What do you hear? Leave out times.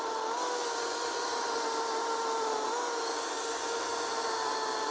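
Ryobi 40V 14-inch brushless electric chainsaw spinning up and cutting through a red oak log: a steady motor-and-chain whine that dips slightly in pitch as the chain bites.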